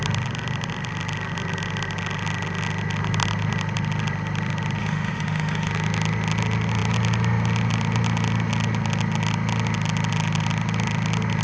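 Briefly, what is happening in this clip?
Motorcycle engine running steadily at low road speed with wind noise.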